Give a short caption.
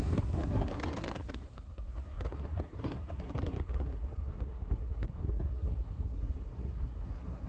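GM V8 pickup truck accelerating hard in a roll race, heard from inside the cab. The engine note climbs steadily.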